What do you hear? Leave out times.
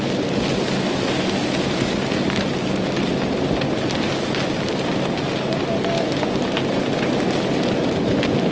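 Trees and brush burning in a wildfire: a steady rushing hiss of flames with scattered sharp crackles and pops.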